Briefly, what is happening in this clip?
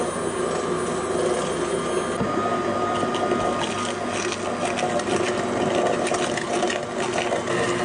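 Electric meat grinder motor running steadily as meat and vegetables are fed through.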